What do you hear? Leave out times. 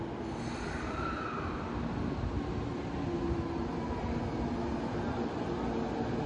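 Tokyo Metro 05 series subway train running into the station and braking to a stop, its motor whine falling slowly in pitch as it slows.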